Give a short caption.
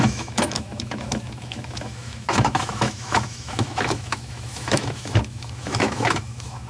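Irregular metallic clanks, knocks and scrapes of hand tools and fittings being worked under a bathroom sink while a faucet is taken off, over a steady low hum.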